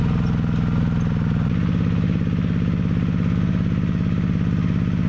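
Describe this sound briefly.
Engine of a homemade minitractor, built from a walk-behind tractor, running steadily under load as it pulls cultivator tines through wet soil. The engine note shifts abruptly a few times.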